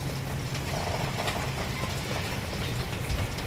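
Steady rain falling outdoors, with irregular drops tapping and ticking close by, over a low steady hum.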